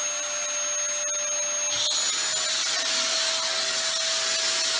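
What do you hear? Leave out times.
Canister vacuum cleaner running steadily with a high motor whine, its pitch shifting several times as the airflow through the wand changes.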